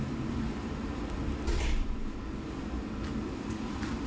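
Gloved hands bending a kinked length of red PEX-B tubing back and forth to fatigue it at the kink. One short, sharp crack comes about two seconds in and a few faint ticks follow, over a steady low rumble.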